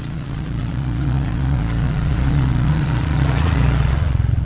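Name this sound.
vehicle engine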